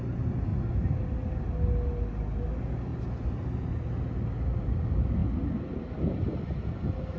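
Komatsu PC200 hydraulic excavator's diesel engine running steadily under working load, a deep rumble, with a faint whine for about a second some two seconds in.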